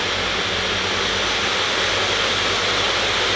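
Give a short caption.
Alienware m15 R2 gaming laptop's cooling fans blowing a steady rushing hiss under a combined CPU and GPU stress test.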